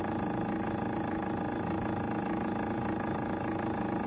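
OnStep-driven stepper motor turning a telescope mount's azimuth axis through a 50:1 worm gearbox. It runs with a steady whine of several held tones as the axis creeps slowly around.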